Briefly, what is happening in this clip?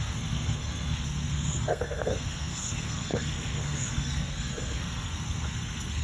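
Outdoor background noise: a steady low rumble.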